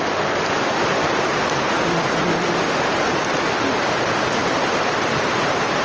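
A river rushing steadily, a continuous hiss of flowing water, with a few faint clicks.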